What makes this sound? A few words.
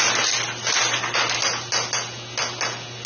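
chalk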